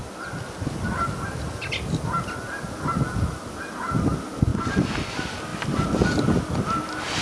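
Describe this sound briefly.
Distant rumble of an Air Canada Rouge Boeing 767-300ER's jet engines as it rolls along the runway, with gusty wind buffeting the microphone.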